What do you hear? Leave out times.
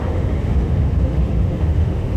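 Snowplow vehicle driving, heard from inside the cab: a steady low rumble of engine and road noise with a faint steady hum over it.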